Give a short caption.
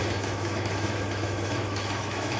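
Electric meat grinder's motor running steadily after being switched on at its rotary switch, with a strong low hum.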